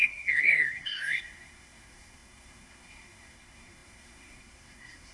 La Grande Serve, La Chabanne - peaceful birds singing
a moment of tranquility. hissing trees and singing birds announcing sunset. theres also a dog and a horse nearby.